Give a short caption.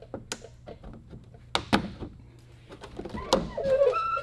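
Plastic push-pin retainers being pried out of a Jeep JL's inner fender liner.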